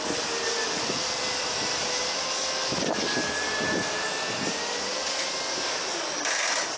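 Linde E35P electric forklift truck driving, its electric drive giving a steady whine that glides down in pitch near the end. A short burst of noise comes about six and a half seconds in.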